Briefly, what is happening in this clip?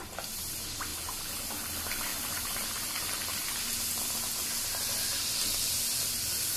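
Bhatura (rolled maida dough) deep-frying in hot oil in a kadhai.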